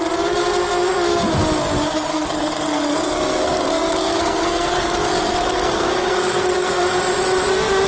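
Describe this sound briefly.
Lumenier QAV250 quadcopter's brushless motors and propellers whining in flight, the pitch rising and falling as the throttle changes, over a steady hiss. Heard from a camera mounted on the quad.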